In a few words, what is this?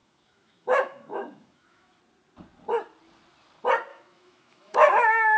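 dog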